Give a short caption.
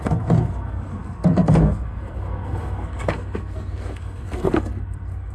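A cardboard box being unpacked by hand: rustling cardboard and packaging, and a plastic water container lifted out. There are a few sharp knocks.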